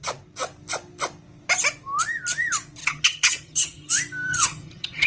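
Indian ringneck parakeet giving whistled calls that rise and fall, three of them, amid a run of sharp, quick clicks.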